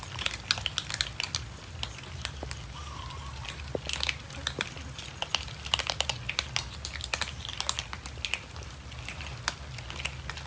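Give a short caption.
A group of cats crunching dry kibble, many quick irregular crackly bites and chews overlapping throughout, over a steady low rumble.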